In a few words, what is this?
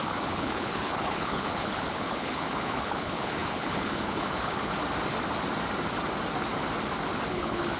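ambient noise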